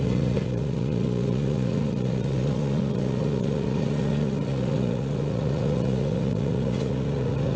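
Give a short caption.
Husqvarna ride-on lawn mower running steadily while mowing grass, its engine note holding even throughout.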